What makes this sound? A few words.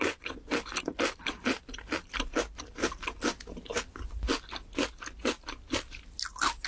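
chewing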